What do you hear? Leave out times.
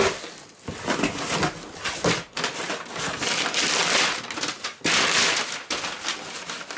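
Taped cardboard shipping box being opened by hand: flaps pulled and torn open, brown packing paper rustling and crinkling, with scattered knocks and scrapes of cardboard.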